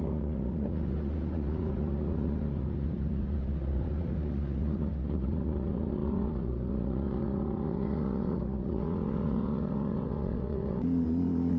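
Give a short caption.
Can-Am ATV engine running under load, its revs rising and falling as it works along a flooded, muddy trail.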